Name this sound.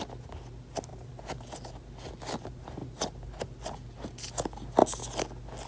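squishy toy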